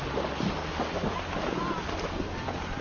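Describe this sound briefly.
Horse wading through shallow water, its legs splashing in a quick, uneven stream, with wind rumbling on the microphone.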